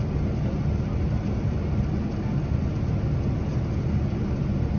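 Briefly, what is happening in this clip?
Cabin noise of a Boeing 787-8 airliner in flight, heard beside the engine: a steady, even rumble of engine and airflow noise, strongest in the low end.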